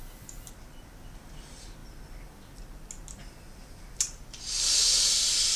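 A few separate computer-mouse clicks, then a breathy hiss of just over a second about four and a half seconds in, like a breath let out near the microphone.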